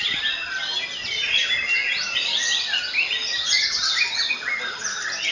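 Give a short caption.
Many caged songbirds singing at once: a dense, steady chorus of overlapping chirps, trills and whistles.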